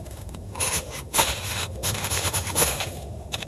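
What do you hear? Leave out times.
The 90-degree spine of a Quickhatch Quicklore knife scraped down a ferrocerium rod in repeated, unevenly spaced strikes, throwing sparks to light tinder.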